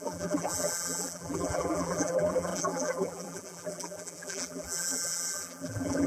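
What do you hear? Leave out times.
A scuba diver breathing through a regulator underwater.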